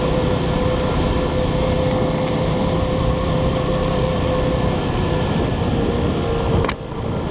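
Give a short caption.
Keller Crono 110 moped's small single-cylinder four-stroke engine running under way, heard onboard with heavy wind noise on the camera.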